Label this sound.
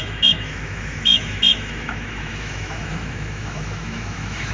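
vehicle horn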